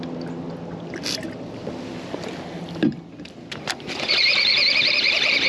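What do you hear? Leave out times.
A low steady motor hum.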